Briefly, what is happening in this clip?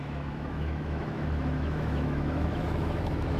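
Four-wheel-drive vehicle's engine running as it drives along a bush track: a steady low drone with rumbling road and wind noise over it.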